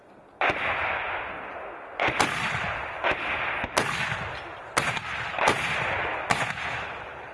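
Rapid mortar fire: about eight sharp booms in quick succession, starting about half a second in, each trailed by a long rolling echo across the hills.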